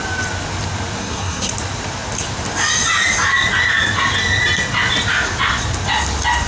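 A run of short, high animal cries for about four seconds, starting about two and a half seconds in, heard in the background.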